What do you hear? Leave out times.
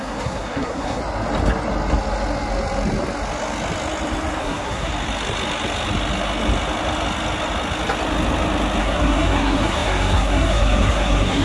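Diesel engines of heavy earthmoving machinery running steadily: a continuous low rumble with a steady drone, from an excavator working and loading a dump truck.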